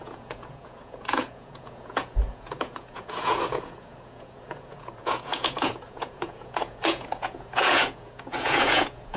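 Plastic VHS cassette shell being handled on a wooden table. Starting about a second in there are scattered clicks and knocks, and in the second half these come thicker, with short scraping as the cassette is turned and slid across the wood.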